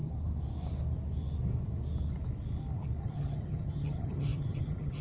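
Outdoor ambience: a steady low rumble and a constant high-pitched hum, with several faint, short rising-and-falling animal calls scattered through.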